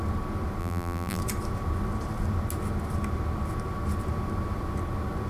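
A handful of faint, sharp ticks and clicks from gloved hands handling a plastic LED eye piece as it is pressed into place in a 3D-printed helmet faceplate. Under them runs a steady low hum.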